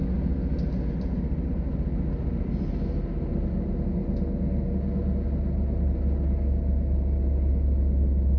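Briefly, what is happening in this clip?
Passenger train heard from inside the carriage, running along the track with a steady low rumble.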